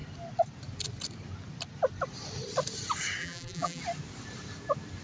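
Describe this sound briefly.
Grey francolin giving many faint, short chirping and clucking notes, scattered irregularly, with a few soft clicks among them.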